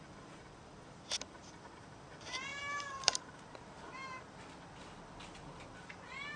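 Cat meowing three times: a long meow about two and a half seconds in, a short one about four seconds in, and another near the end. Two sharp clicks stand out, one a little after a second in and a louder one at the end of the first meow.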